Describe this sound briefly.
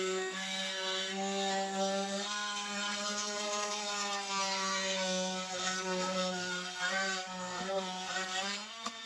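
Cordless oscillating multi-tool running steadily with a buzzing whine, its blade cutting into a plastic lithium battery case.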